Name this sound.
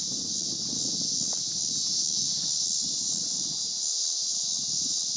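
insects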